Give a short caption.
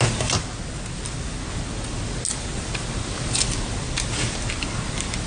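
Paper pieces and small craft tools handled on a work table: a series of light clicks and taps.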